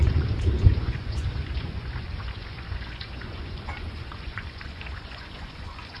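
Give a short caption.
Thunderstorm.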